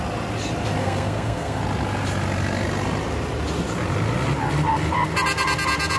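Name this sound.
tractor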